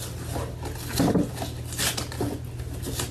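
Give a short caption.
Cardboard and plastic packaging of a Barbie doll box being ripped and crinkled by hand, in irregular short bursts with quiet gaps between them.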